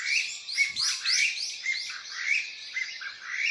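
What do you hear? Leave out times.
Birds chirping and twittering continuously, many short rapid notes overlapping, some sweeping downward.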